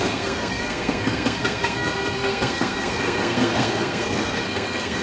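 Freight train cars rolling past at speed, a steady dense rumble and clatter with a few high steady tones running through it.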